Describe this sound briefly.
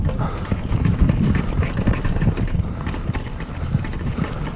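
Retro downhill mountain bike riding fast over a rough, leaf-covered dirt singletrack: a continuous, irregular rumble and clatter from the tyres, chain and frame over bumps and roots.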